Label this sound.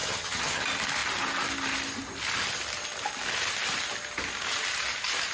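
washing machine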